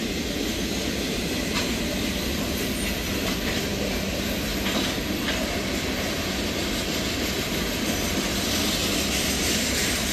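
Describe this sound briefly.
Freight cars of a manifest train rolling past at steady speed: a continuous loud rumble of steel wheels on the rails.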